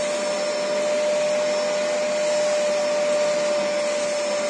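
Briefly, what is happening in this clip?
Vacuum motor running steadily, with a strong high hum and a rush of air, as a hand-held upholstery nozzle is drawn across a mattress to suck out dirt.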